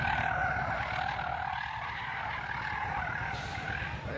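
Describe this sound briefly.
Car tires squealing almost without a break as a Ford sedan spins donuts, the squeal wavering up and down in pitch over a low rumble.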